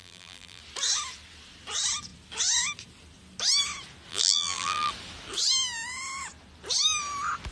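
A kitten meowing over and over: about eight short meows, each rising then falling in pitch, roughly a second apart, the last two drawn out longer.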